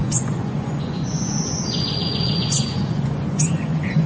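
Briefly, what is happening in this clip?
Bird chirps.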